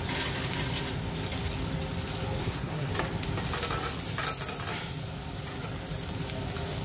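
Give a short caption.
Pieces of octopus sizzling as they sear in a stainless steel sauté pan over a high gas flame, with occasional clinks of metal tongs against the pan as they are turned. A steady low rumble runs underneath.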